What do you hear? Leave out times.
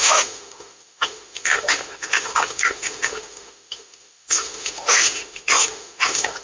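Close-miked chewing and wet mouth sounds of someone biting into and eating a spicy pig's trotter.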